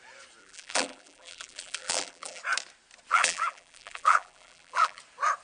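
Wooden practice swords striking a shield and armour in armoured sparring: a string of about eight blows at irregular intervals, four of them sharp, loud cracks and the rest duller knocks.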